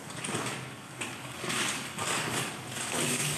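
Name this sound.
wiping cloth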